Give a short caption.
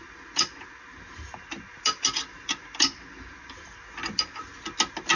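An 11/16 wrench working a freeze plug in the top of the port exhaust manifold of a PCM marine engine: irregular sharp metallic clicks, some coming in quick runs.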